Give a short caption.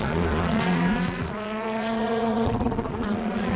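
British Touring Car Championship race cars, 2.0-litre turbocharged four-cylinders, accelerating hard past one after another out of a slow corner. Each engine note climbs in pitch and drops back at every upshift, over and over.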